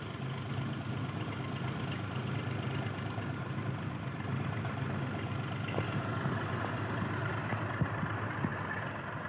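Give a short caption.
Diesel tractor engines running steadily under load, with the rattle of a tractor-drawn soil loader's slatted elevator lifting earth. The nearest tractor is a Swaraj 744 FE, a three-cylinder diesel.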